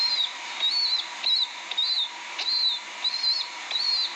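A young downy pet bird peeping over and over: short, high cheeps that rise and fall, about two a second, with a faint steady hum under them.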